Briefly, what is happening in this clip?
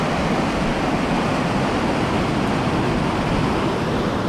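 Steady rush of river water, the Linville River running over rocks, with uneven low buffeting from wind on the microphone.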